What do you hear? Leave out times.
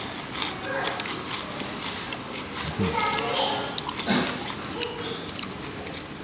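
Crackling and crunching of extra-crispy fried chicken coating as it is torn apart by hand and chewed, heard as many small, irregular crisp clicks. Voices murmur in the background.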